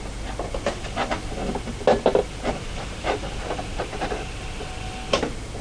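Light clicks and rustles from handling the plastic housing, heating element and wiring of a disassembled hair dryer, with a sharper click about two seconds in and another near the end.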